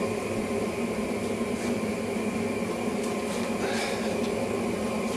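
Propane gas forge burner running with a steady rushing noise, with a few faint metallic ticks as the hot bar is twisted in the vise.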